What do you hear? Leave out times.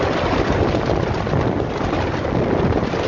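Wind buffeting the microphone and water rushing past the hull of a boat running at speed, with its twin Suzuki 350 V6 outboards underneath.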